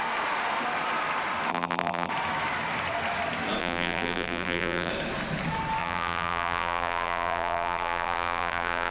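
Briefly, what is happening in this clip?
Arena crowd cheering and shouting, a steady dense wash of many voices at once.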